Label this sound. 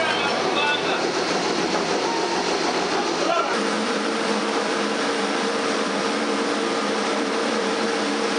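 factory machinery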